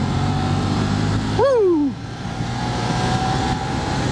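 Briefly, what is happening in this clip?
Ducati Monster 1200R's Testastretta L-twin engine running under way, its pitch climbing slowly as the bike accelerates.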